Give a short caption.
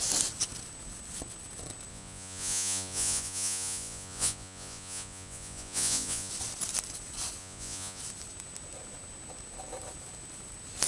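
Handling noise as a perfboard is turned in the fingers.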